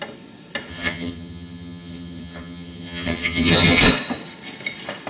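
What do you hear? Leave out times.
Light scattered clicks and taps of a soldering iron and copper desoldering braid being worked on a circuit board's pads to wick off old solder.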